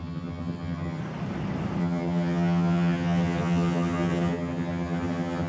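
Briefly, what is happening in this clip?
A low, steady engine or motor hum with wind noise on the microphone.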